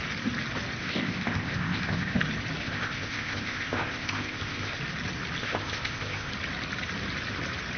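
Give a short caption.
Steady rushing of running water.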